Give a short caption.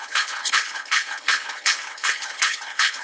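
Wilesco toy drop hammer driven by a belt from a small Stirling engine.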